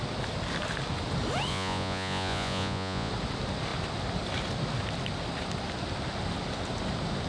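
A steady rushing noise with no distinct events, and a few short chirps about one and a half seconds in, each rising then falling in pitch.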